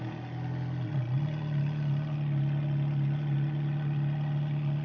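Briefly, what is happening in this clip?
Ferrari F430 Scuderia's V8 engine idling steadily through its exhaust.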